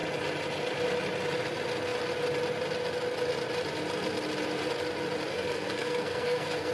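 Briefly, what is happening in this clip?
Bench drill press running steadily with a thin bit boring holes into a teak stock, its motor holding one steady hum.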